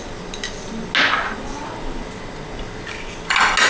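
A metal spoon clinking against a dish while sugar is spooned into the yeast mixture. One sharp clink with a short ring comes about a second in, then a quick cluster of clinks near the end.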